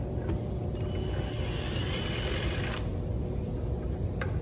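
Cordless drill/driver running for about two seconds, driving a screw into a stool's seat bracket, then stopping suddenly, over a steady low rumble; a few sharp clicks of screws and handling.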